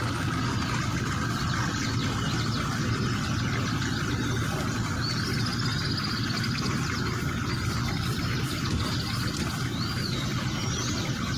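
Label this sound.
engine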